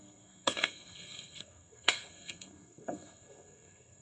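Steel spoon knocking and scraping against plates while scooping a crumbly cooked semolina-coconut mixture: a few sharp clinks, the loudest about two seconds in, with a short scrape after the first.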